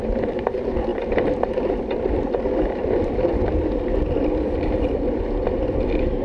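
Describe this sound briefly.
Riding noise from a bike rolling along a paved road: a steady droning hum over a low rumble.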